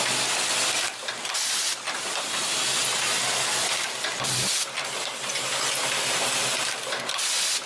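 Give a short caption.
Automatic micro switch assembly machine running.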